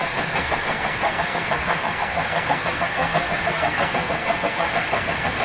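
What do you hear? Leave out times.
Narrow-gauge railway coaches rolling past close by, wheels clicking over the rail joints.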